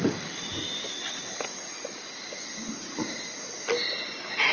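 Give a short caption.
Steady high-pitched hiss with a few short knocks.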